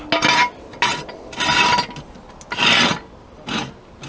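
Steel axle stand and trolley jack being shifted into place under a car, making four or five short rasping scrapes of metal on block paving.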